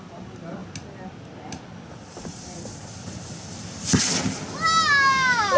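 A small butane blowtorch hisses as it is held to a pipe packed with homemade rocket fuel. About four seconds in, the mixture catches with a sudden whoosh and burns, then a high, falling, wailing cry follows near the end.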